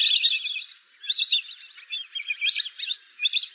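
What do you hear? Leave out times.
Lesser whistling ducks calling: a flock's high-pitched whistled notes in quick, overlapping series.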